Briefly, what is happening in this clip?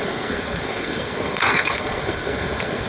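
A few faint, short splashes and sloshes of water in a small creek.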